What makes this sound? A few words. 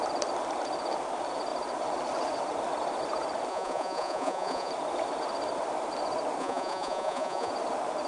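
insect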